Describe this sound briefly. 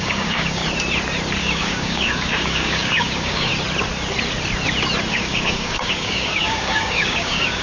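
A flock of Giriraja chickens peeping and chirping without a break, many short high falling calls overlapping. Two sharp clicks.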